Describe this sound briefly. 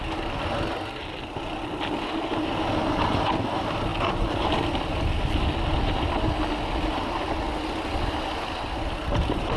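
Mountain bike descending a rough trail: continuous wind rush on the microphone with rattling and scattered sharp knocks from the bike over the ground.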